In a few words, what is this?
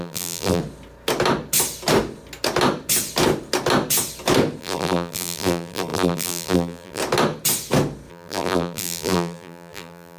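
chiropractic treatment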